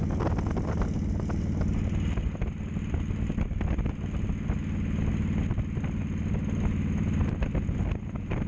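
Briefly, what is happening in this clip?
Cruiser motorcycle engine running steadily at road speed, with wind rushing over the microphone.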